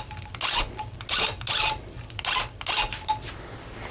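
Electric loop pile tufting gun fired in short bursts, about seven quick buzzes of a fraction of a second each, punching yarn loops into the rug backing.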